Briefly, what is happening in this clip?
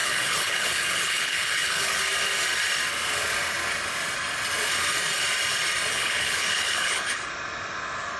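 Wood lathe running with a steady motor whine.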